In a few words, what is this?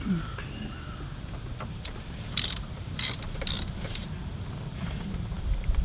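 ratchet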